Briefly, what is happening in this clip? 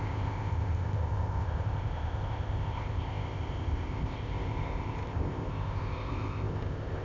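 Motorcycle engine running steadily at low riding speed.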